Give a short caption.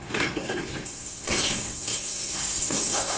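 Potatoes, peanuts, peas and onions sizzling in oil in a metal kadhai as a spatula stirs them, scraping and clinking against the pan.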